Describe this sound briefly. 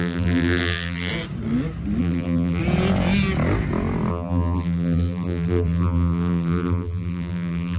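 Motorcycle engines revving.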